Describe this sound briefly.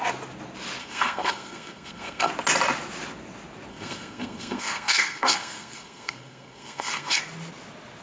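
Stiff kaolin–alumina cone-pack wadding being trimmed and handled with a metal knife on a wooden workbench: about six short, sharp scrapes.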